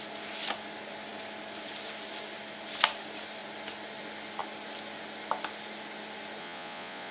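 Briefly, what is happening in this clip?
Plastic film crinkling and crackling as it is peeled off frozen puff pastry sheets, over a steady low hum.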